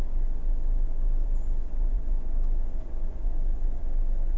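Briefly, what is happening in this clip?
Car engine idling with a steady low hum, heard inside the cabin with the air conditioning running.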